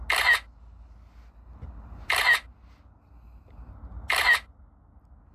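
Three camera-shutter clicks, evenly spaced about two seconds apart. Each is the sound the drone's controller app plays as the drone takes one photo of a hyperlapse sequence.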